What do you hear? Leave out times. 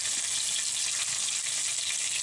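Hilsa fish pieces frying in hot mustard oil in a metal kadai: a steady sizzle with small crackles, the fish being half-fried.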